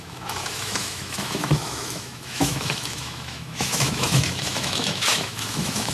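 Knocks and thumps of luggage being handled: an old suitcase lid shut and the case shifted, then cardboard boxes moved. There are four separate sharp knocks over a faint low hum.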